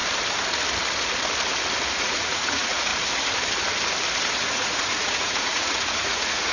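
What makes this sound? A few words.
waterfall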